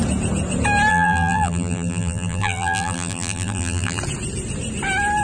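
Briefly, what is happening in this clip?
Stray domestic cat meowing for food.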